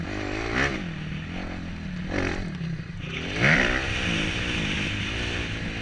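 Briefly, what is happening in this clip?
Motocross bike engine being ridden hard, its pitch repeatedly climbing and dropping with throttle and gear changes, heard from a camera mounted on the bike.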